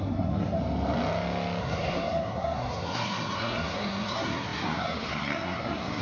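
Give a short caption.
Drag car engine idling with a heavy, steady low rumble after a burnout at the starting line.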